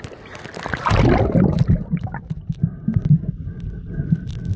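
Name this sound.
underwater microphone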